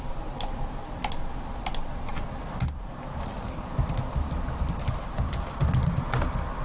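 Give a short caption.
Keystrokes on a computer keyboard: scattered single key clicks.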